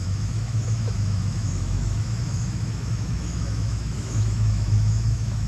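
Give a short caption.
Insects trilling high.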